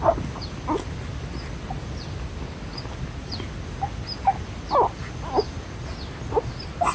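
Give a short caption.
Litter of young puppies whimpering and squeaking in short, scattered cries as they squirm together in the nest.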